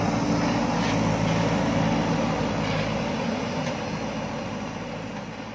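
JCB 3DX backhoe loader's diesel engine running steadily with a low hum while the backhoe arm works, then fading away over the last few seconds.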